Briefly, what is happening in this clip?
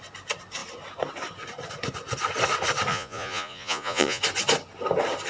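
Leather oil being rubbed by hand into a brown leather shoe: fast scrubbing strokes come in several spells, separated by short pauses.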